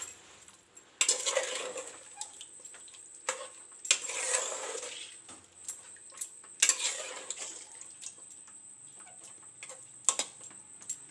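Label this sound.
spoon stirring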